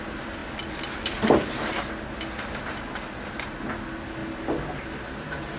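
Rustling fabric and scattered clinks and clicks of a pilot's flight gear being put on: G-suit and a harness vest with metal buckles and fittings. There is a louder knock about one and a half seconds in, over a faint low steady hum.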